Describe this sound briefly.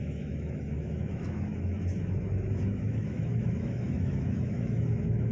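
Steady low rumble of a bus's engine and road noise, heard from inside the moving bus, with a few faint ticks or rattles.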